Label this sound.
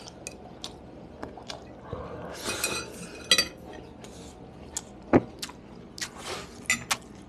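cutlery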